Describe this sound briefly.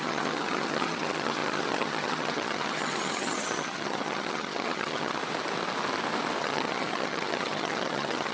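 Heavy rain pouring onto a flooded asphalt road: a steady, dense hiss of drops striking the standing water.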